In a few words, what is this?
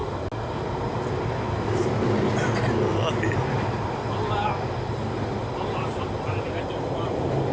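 subway train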